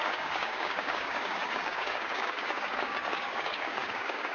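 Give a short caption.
Large audience giving a standing ovation: steady, dense applause.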